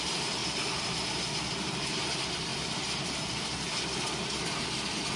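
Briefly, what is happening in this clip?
JingGong JG100SF rail excavator with its ballast vibrating screen attachment running: a loud, steady engine drone with the mechanical noise of the working machinery over it.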